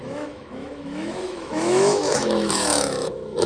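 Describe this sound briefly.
Muscle cars doing donuts and burnouts: engines revving up and down over and over while the tyres squeal and hiss on the pavement.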